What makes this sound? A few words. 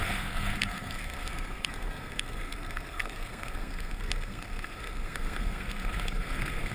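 snow sliding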